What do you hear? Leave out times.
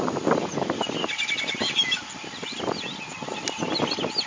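Small birds chirping and twittering in clusters of quick calls, over scattered crackling rustles and a faint steady high tone.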